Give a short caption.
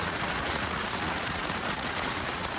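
Wind rushing over the microphone of a Yamaha R15 V4 (155 cc single) ridden at about 80 to 95 km/h.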